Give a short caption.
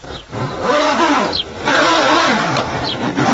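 Birds chirping faintly over quiet outdoor ambience.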